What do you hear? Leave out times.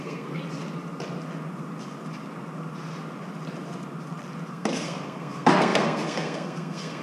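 Eton Fives ball struck by gloved hands and hitting the court walls: a handful of sharp knocks.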